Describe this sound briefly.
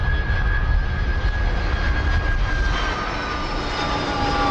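Airbus A300-600ST Beluga freighter on landing approach.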